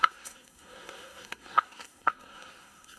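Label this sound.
animal calls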